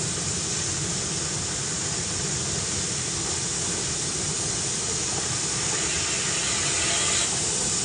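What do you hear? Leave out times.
Narrow-gauge steam locomotives at a station: a steady hiss of steam over the low rumble of the engines.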